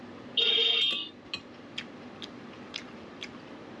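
A metal utensil scraping on a dish once with a brief squeal, then light clicks about every half second.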